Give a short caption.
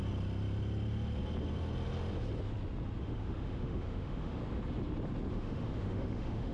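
Heavy wind rush on the microphone of a moving Honda X-ADV 750 motorcycle over the low drone of its engine.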